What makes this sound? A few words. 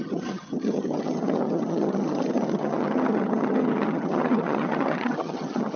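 motorcycle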